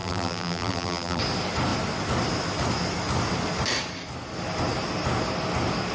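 Roll-fed wad liner die cutting and punching machine running, a dense, steady mechanical clatter that pulses with the press strokes. A sharp click sounds about three and a half seconds in, followed by a brief dip in level.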